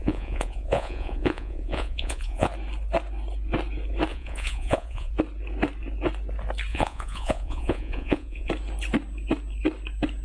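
A person biting and chewing ice dusted with matcha powder: an unbroken run of sharp, crisp crunches, several a second.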